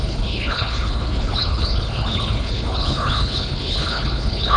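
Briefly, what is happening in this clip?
Wild birds calling in park woodland.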